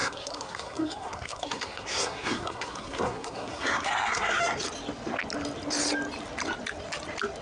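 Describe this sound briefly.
Hand-eating sounds: fingers squelching through curry-soaked mutton head and rice on a plate, with short wet clicks of chewing and handling.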